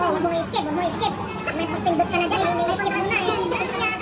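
Continuous chatter of voices with no clear words, some of them high-pitched like children's voices.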